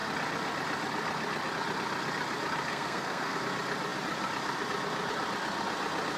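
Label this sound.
tractor engine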